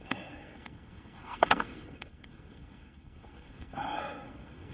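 Knife clicks and scrapes as butter and cheese are cut and put on a small loaf of campfire bread: a single tap about a third of a second in, a quick cluster of sharp clicks near the middle, and a short rasp about four seconds in.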